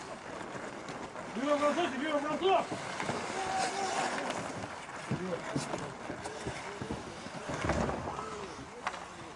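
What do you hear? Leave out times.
Sounds of an outdoor ice hockey game.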